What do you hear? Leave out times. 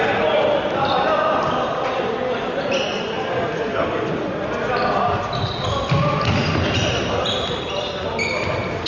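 Futsal game in a large sports hall: players' shouts and calls echo while the ball thuds off feet and the wooden floor at irregular moments throughout.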